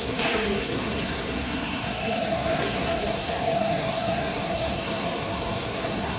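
Steady machinery noise on a tire-curing factory floor: an even hiss with several steady humming tones, one of which sets in about two seconds in.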